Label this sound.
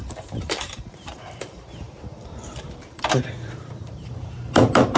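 hand tools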